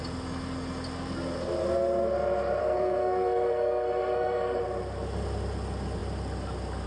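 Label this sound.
steam locomotive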